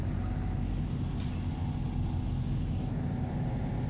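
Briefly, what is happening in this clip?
Shuttle bus heard from inside the cabin while it drives, with a steady low engine and road drone and a few faint clicks.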